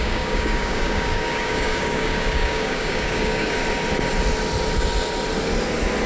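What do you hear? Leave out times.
Outboard motor driving a fishing boat at speed, with a steady drone of engine, wind and rushing water over the hull.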